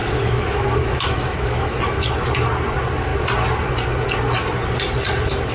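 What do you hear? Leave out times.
Steamed blue crab shells being cracked and picked apart by hand: irregular sharp little cracks and clicks.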